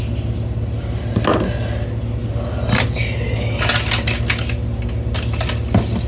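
Close handling noise: a few sharp clicks and taps, with a short run of crackling about three and a half seconds in, over a steady low hum.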